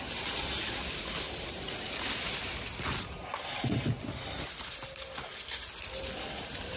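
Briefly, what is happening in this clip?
Peach tree leaves and branches rustling as a hand pushes through them and handles the fruit.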